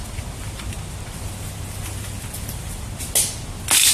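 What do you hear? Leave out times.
Dry sticks snapping and crackling as deadwood is broken and gathered in the brush: irregular sharp cracks.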